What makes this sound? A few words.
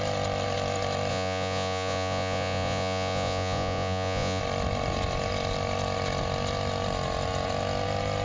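brush cutter engine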